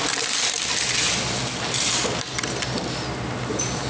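A bottle smashed over a man's head: a sharp crash as it shatters and sprays water, followed by a stretch of crackling and tinkling as fragments scatter.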